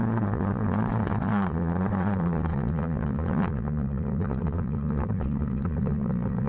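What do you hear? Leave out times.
Small 90 cc engine of a youth off-road race machine running hard, its pitch repeatedly rising and falling as the throttle is opened and closed. Scattered sharp knocks and clatter are heard over it.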